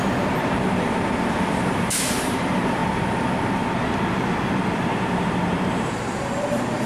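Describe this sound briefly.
City transit buses running and pulling away, one clip after another.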